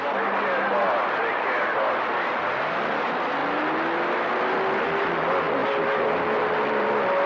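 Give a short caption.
CB radio receiver on channel 28 picking up static-laden skip.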